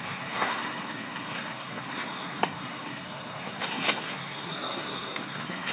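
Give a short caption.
A macaque walking over dry leaf litter: a few short crackles of leaves over a steady outdoor background hiss.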